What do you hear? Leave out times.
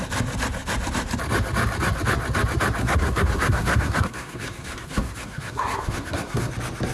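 Knife slicing raw chicken breast against a wooden cutting board: about five separate strokes.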